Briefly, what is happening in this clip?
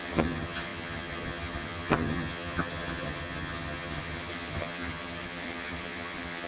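Creek water running steadily over rocks, with splashes of water poured from a plastic bucket and scattered sharp knocks of the bucket and gravel.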